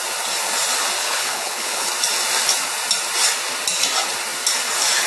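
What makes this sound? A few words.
sizzling pot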